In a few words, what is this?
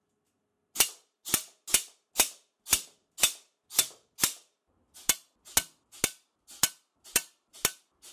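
airsoft gun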